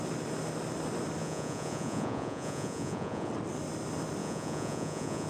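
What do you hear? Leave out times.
Steady drone of a small aircraft's engine and propeller with rushing wind noise, heard from a camera carried on board as it flies and banks.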